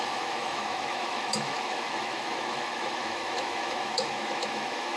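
Two sharp metallic clicks about two and a half seconds apart as hand tools work at an aircraft carburetor, over a steady background hiss.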